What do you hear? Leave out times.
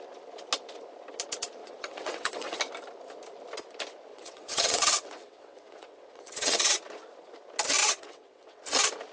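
Quick-release bar clamps clicking as their triggers are pumped to tighten them on a glued-up board.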